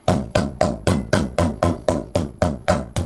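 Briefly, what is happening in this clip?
Light meat mallet pounding chicken breast flat through plastic wrap on a wooden cutting board.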